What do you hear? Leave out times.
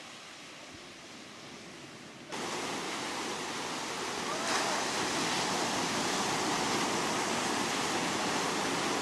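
Surf breaking on a sandy beach.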